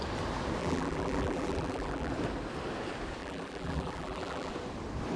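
Wind buffeting the microphone over the steady wash of sea surf.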